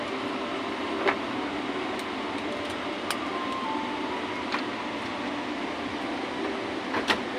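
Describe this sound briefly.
Steady cabin noise inside a passenger jet airliner, with a few sharp clicks scattered through it.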